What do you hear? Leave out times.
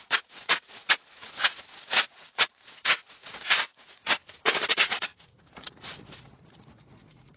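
Wood shavings being swept up off a concrete floor.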